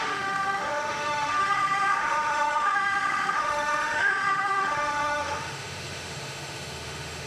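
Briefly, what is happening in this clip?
Fire engines' two-tone sirens sounding, alternating between a high and a low note, over the rumble of the tanker trucks' engines.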